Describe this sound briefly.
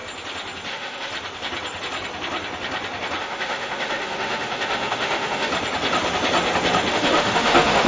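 A steam train approaching and running past.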